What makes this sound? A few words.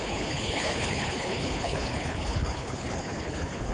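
water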